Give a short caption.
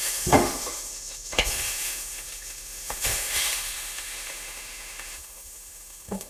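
Lamb shanks searing in hot olive oil in an enamelled cast-iron casserole dish, sizzling steadily, with scattered knocks and clicks as the meat is moved about in the pot.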